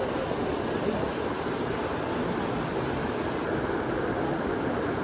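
A waterfall cascade pouring into a rock pool: a steady rush of water.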